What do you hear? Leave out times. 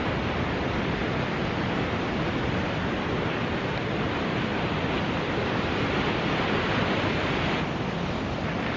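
Pacific surf breaking and washing up a sand and pebble beach in a steady rush, with wind buffeting the microphone.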